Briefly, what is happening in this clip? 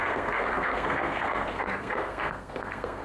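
Audience applauding.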